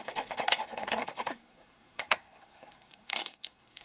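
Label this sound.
adhesive tape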